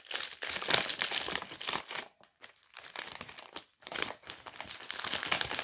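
Plastic bags crinkling and rustling as a clear bag of white filling is pushed back into a larger plastic kit pouch, in irregular bursts with two short pauses near the middle.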